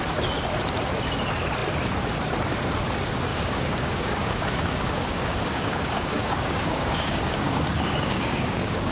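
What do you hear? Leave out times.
Steady rush of falling water from a waterfall. A few faint, short bird chirps come and go over it.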